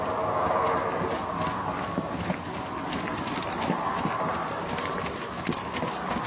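Hoofbeats of a ridden Quarter Horse gelding on packed snow and frozen ground, a quick run of sharp strikes that grows denser about two and a half seconds in.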